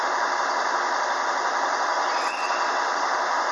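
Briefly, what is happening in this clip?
A stationary 117 series electric train idling at the platform: a steady hiss and hum with a constant high whine from its onboard equipment, and a couple of brief clicks.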